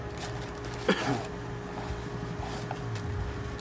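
Table sounds of eating at a restaurant: small clicks and rustles as fries are picked from paper-lined baskets, over a steady electrical hum. A short vocal sound with a sharp onset about a second in is the loudest moment.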